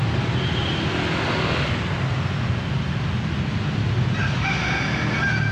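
A rooster crowing once, about four and a half seconds in, over a steady low rumble.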